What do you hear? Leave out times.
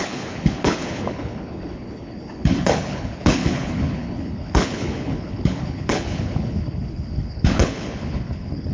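Aerial fireworks.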